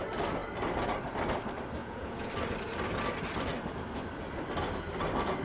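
Articulated low-floor electric tram rolling past close by through a track junction. Its steel wheels give irregular clacks over the rail joints and crossings above a steady rolling rumble.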